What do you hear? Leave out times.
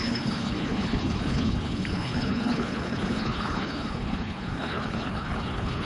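Distant whine of the E-flite A-10's twin 64 mm electric ducted fans as the RC jet flies far off: a thin high tone that dips and rises slightly in pitch and slowly fades, over a steady low rumble.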